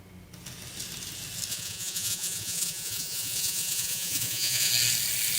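N-scale model diesel locomotive running on the track with a string of gondolas: the small motor and rolling wheels make a high hiss that starts about half a second in, grows louder as the train passes close by, and cuts off abruptly at the end.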